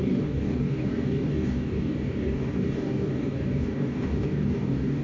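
A steady low roar, with a few faint light ticks of metal on metal as a heated knife blank is twisted in a bench vise.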